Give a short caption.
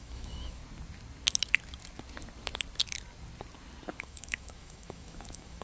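Mouth licking and sucking a swirled hard-candy lollipop, right up against a lavalier microphone: irregular short clicks and smacks, often in small clusters.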